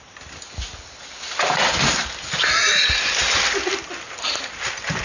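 Jack Russell terrier scrabbling inside a cardboard box, claws scratching and scraping on the cardboard, loudest about one and a half seconds in, with lighter scuffs and taps after.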